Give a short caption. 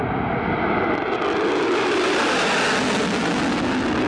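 Lockheed Martin F-35's single Pratt & Whitney F135 turbofan roaring in afterburner as the jet flies past and climbs. It is loud and steady, with a hollow sweeping quality as bands of pitch glide down and back up.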